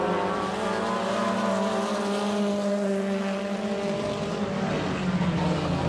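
Dirt-track race car engines running at speed. The engine note climbs a little, then falls away about four seconds in.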